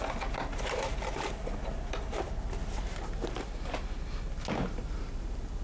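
A cardboard box of phone screen assemblies being rummaged by hand: light clicks of plastic parts and rustling cardboard over the first couple of seconds, with a sharp knock about half a second in. A duller thump comes near the end, the loudest sound.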